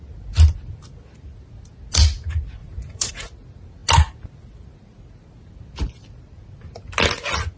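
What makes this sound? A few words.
slime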